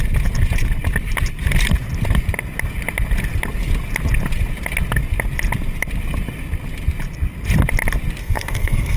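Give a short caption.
Mountain bike riding fast down a rough dirt singletrack: a continuous low rumble of tyres on dirt with frequent sharp rattles and knocks from the bike over bumps.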